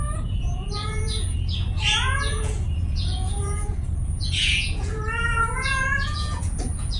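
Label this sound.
kitten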